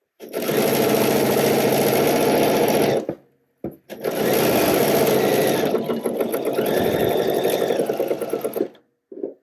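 Bernina sewing machine stitching a seam at speed, in two runs of about three and five seconds with a short pause between them.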